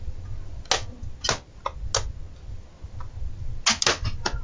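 Plastic case clips of an Acer laptop snapping loose as the case halves are pried apart: a series of sharp plastic snaps, about four in the first half and a quicker cluster of four near the end.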